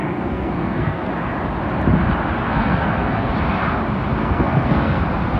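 Jet airliner on final approach, its engines a steady rushing rumble that grows louder about one and a half seconds in as the plane comes nearer.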